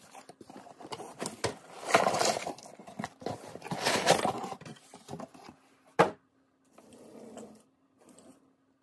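A boxful of mixed costume jewelry (metal chains, beads, trinkets) being tipped out onto a cloth-covered surface: two rushes of jangling and clattering about two and four seconds in, then a single sharp knock.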